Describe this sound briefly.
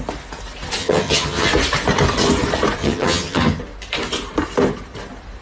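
Small cardboard boxes handled and set into a larger cardboard box.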